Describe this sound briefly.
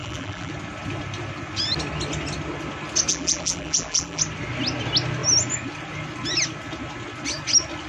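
Caged male purple-throated sunbird (kolibri ninja) in mottled 'trotol' molting plumage calling: quick runs of sharp, high chirps and short twittering phrases, repeated all through. A faint steady hum lies beneath.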